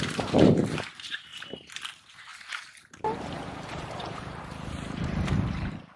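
Water sloshing and splashing, with water hyacinth rustling as people wade in a weed-choked canal and pull at the plants. It is loudest in the first second, turns quieter and patchy, then becomes a steadier wash of noise after an abrupt change about three seconds in.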